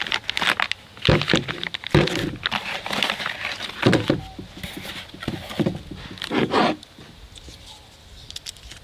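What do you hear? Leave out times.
Unboxing handling: a cardboard box's flaps pulled open and plastic bags and packing paper crinkling and rustling as ratchets are taken out.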